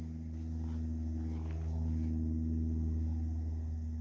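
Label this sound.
engine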